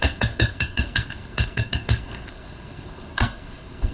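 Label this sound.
tapping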